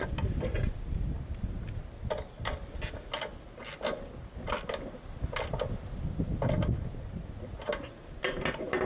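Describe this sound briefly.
Socket wrench on the mounting bolts of a Briggs & Stratton Classic carburettor being refitted to a mower engine.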